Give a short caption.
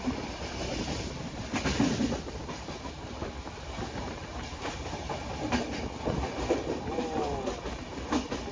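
Passenger train running, its wheels clattering over the rail joints with a steady rumble and irregular sharp clacks.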